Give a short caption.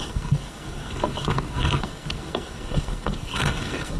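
Handling noise of fishing gear in a kayak: scattered light clicks and knocks as the rod, line and tackle are handled.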